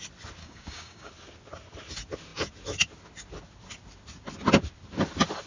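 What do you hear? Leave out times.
Handling sounds of fabric being worked over a wooden board.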